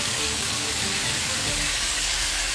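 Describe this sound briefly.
Red deer steaks sizzling steadily as they fry in a grill pan in their own melted fat.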